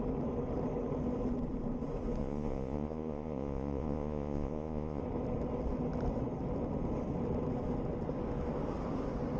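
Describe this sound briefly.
Road bike riding at speed on tarmac: a steady rush of wind and tyre noise on the handlebar camera's microphone.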